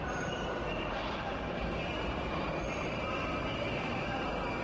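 Moscow Metro train running through the station: a steady, loud rumble of wheels and motors with a thin wheel squeal high above it.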